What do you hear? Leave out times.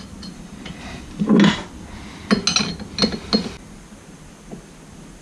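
Hand tools and metal clutch parts clinking and clanking while a wrench works the centre nut of a Can-Am ATV's CVT secondary clutch.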